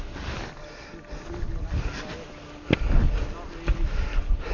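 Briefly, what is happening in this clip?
Gusting wind buffeting the microphone in uneven low surges.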